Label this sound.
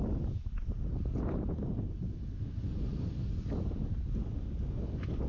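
wind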